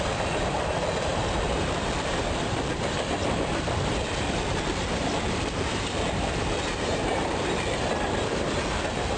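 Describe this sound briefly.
Freight train of covered hopper cars rolling past, steel wheels running on the rails with a steady, even noise.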